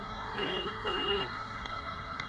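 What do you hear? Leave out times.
Steady noise of a scooter riding through heavy rain on a wet road.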